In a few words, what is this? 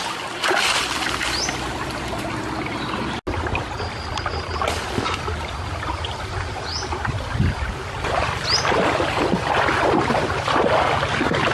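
water splashing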